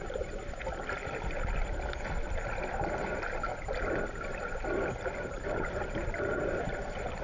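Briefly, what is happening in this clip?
Muffled water movement recorded by a submerged camera just below the surface: irregular sloshing with short, soft taps and swishes.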